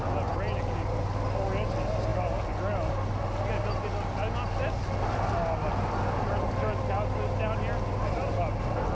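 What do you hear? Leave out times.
Small utility vehicle's engine running steadily as it drives, with a steady whine over the low drone.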